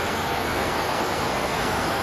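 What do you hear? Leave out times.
Rushing white water of river rapids and a wide cascading waterfall.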